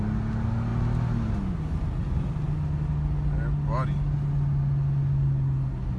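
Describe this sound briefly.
BMW 5 Series sedan's engine accelerating under load over a heavy low road rumble.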